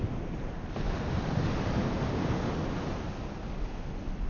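Lake waves washing against an icy concrete pier, with wind rumbling on the microphone. About a second in the wash turns brighter and hissier.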